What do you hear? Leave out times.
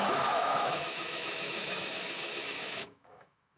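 Metal lathe running steadily while turning a hard alloy roller, a steady low hum with a higher whine from the motor and gears.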